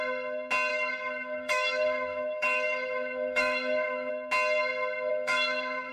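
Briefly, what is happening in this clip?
Bronze church bell swinging in its timber frame, heard up close in the bell tower.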